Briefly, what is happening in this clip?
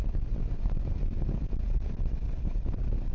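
IZh Jupiter 5's two-stroke twin-cylinder engine accelerating through the gears.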